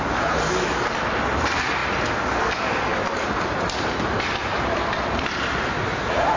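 Ice hockey play on an arena rink: a steady scraping hiss of skate blades on the ice with several sharp knocks of sticks and puck, and a few shouts near the end.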